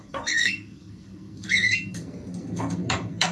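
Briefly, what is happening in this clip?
Javan myna (jalak kebo) calling.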